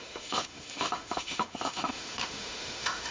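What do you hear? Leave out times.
Peeled garlic being ground on a stone sil-nora: the cylindrical grinding stone is rocked and scraped across the stone slab in repeated strokes, with many sharp clacks of stone on stone.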